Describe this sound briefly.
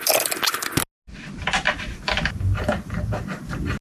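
Small handheld power tool whining at high speed as it trims a 3D-printed plastic part.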